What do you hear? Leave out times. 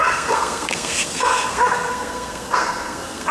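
Hunting dog's bay barking (ståndskall).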